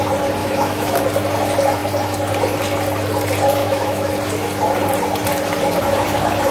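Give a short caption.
Wet slime squelching, crackling and dripping as hands squeeze, knead and stretch it over a glass dish, over a steady background hum.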